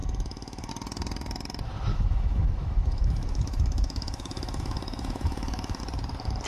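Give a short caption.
Motorcycle engine running as the bike is ridden, with a heavy low rumble throughout.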